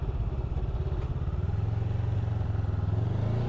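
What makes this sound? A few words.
motorcycle engine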